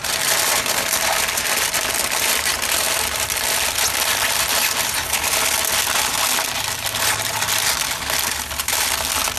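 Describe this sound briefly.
Two sheets of heavy-duty aluminium foil crinkling and crackling steadily as they are folded and crimped by hand into a packet around a rack of pork ribs.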